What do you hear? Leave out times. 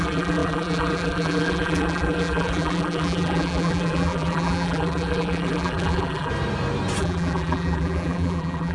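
M109A6 Paladin self-propelled howitzer's diesel engine running steadily, a constant engine drone with a fixed hum.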